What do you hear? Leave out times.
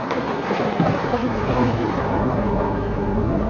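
A polar bear diving into a pool.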